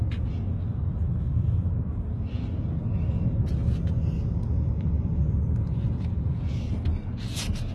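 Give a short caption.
Steady low rumble inside a moving car's cabin: engine and road noise.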